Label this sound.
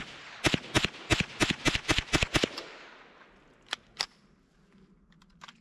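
rifle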